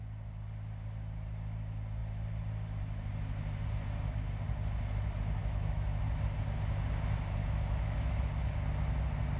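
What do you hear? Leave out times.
Single-engine high-wing light airplane's piston engine and propeller running steadily with wind rush, heard from a camera mounted outside under the wing, on approach to land.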